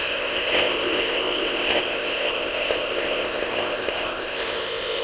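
Electric hand mixer running steadily with a motor whine, its twin beaters whipping cream and sugar; its pitch steps up slightly near the end.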